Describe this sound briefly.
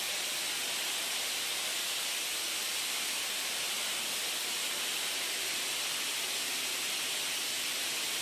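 High-pressure water jetter lance blasting water across a concrete floor and steel channel drain grates: a loud, steady hiss of spray.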